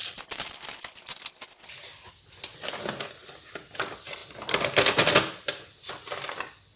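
Plastic bag crinkling and rustling in irregular spurts as rice flour is shaken out of it into a plastic basin.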